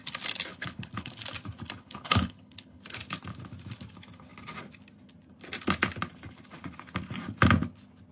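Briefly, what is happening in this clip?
A knife sawing through the crisp, baked crust of a leek cake in a paper-lined tray, in bursts of scratchy, crackly cutting strokes. A few sharp knocks stand out.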